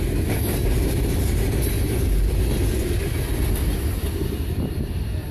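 Freight train refrigerated boxcars rolling past close by: a loud, steady rumble of steel wheels on the rails, easing slightly near the end.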